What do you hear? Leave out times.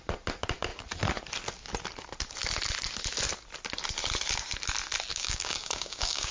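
Clear cellophane wrap being torn and peeled off a perfume box: continuous crinkling and crackling made of many sharp little clicks.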